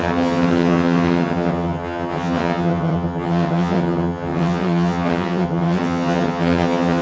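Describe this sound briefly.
Speedway race car engine under racing throttle.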